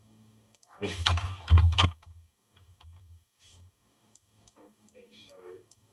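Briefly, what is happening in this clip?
Computer keyboard typing.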